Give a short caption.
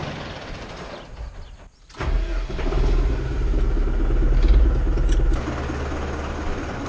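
John Deere 5085M tractor's diesel engine running, heard from inside the cab, in several cuts at different engine speeds.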